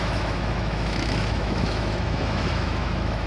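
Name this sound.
vehicle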